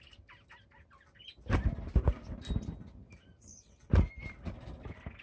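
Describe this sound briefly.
Small cage birds giving short, high chirps.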